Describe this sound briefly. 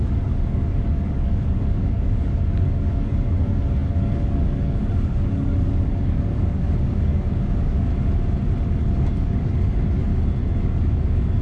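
Boeing 787's Rolls-Royce Trent 1000 engine heard from inside the cabin while taxiing.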